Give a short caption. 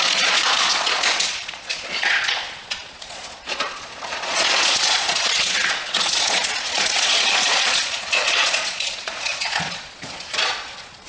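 Shattered ceramic fragments from a bullet-struck armour plate crunching and rattling inside the plate's cover as it is handled and squeezed, with pieces clinking and spilling onto a hard surface. After a quieter start of light handling clicks, the crunching comes in repeated bursts.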